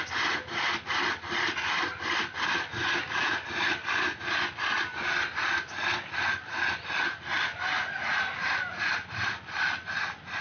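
Two-man hand saw cutting through a log, worked back and forth in a steady rhythm: a rasp on every stroke, two or three strokes a second, with a faint high ring under it. The sawing stops at the very end.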